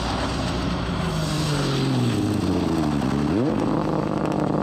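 Ford Fiesta R5 rally car engine on a stage: the revs drop as it slows, then jump sharply about three and a half seconds in and hold steady as it passes, with tyre and road noise underneath.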